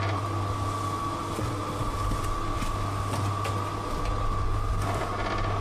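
Cement mixer running with a batch of sand-and-cement mortar turning in its drum: a steady low hum with a thin steady whine above it, and a few scattered clicks.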